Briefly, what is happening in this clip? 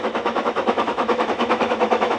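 Narrow-gauge steam locomotive working a train, its fast exhaust beats growing steadily louder as it approaches.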